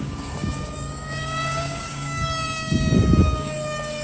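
Whine of a 3D-printed RC plane's 4S electric motor and pusher propeller passing high overhead: a steady high whine whose pitch dips slightly, lifts a little, then falls again near the end. A short, louder, muffled low noise comes about three seconds in.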